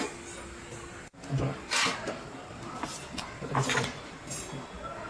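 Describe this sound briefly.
Steel spoon stirring thick semolina batter in a stainless steel bowl.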